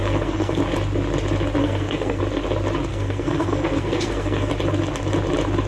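Coconut milk with taro leaves and stems boiling in a wok: a steady bubbling with many small pops.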